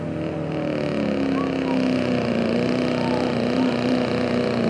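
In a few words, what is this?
diesel truck engine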